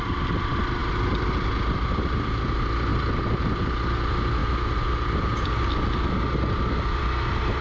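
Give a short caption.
Hero XPulse 200 single-cylinder motorcycle running steadily on the move, heavily masked by wind rumble on the rider's microphone.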